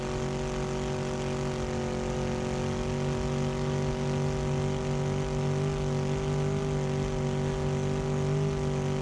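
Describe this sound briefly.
Boat engine running steadily under way.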